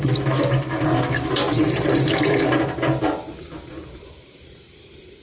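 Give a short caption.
Kitchen tap running onto a bunch of parsley over a stainless steel sink, a steady rush of water splashing through the leaves.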